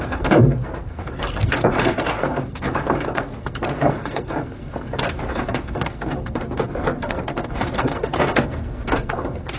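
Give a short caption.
Gusty storm wind buffeting the microphone.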